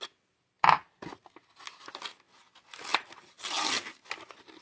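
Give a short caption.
The paper backing of a retail blister pack of basketball cards being torn open by hand: a series of short, irregular rips and crinkles.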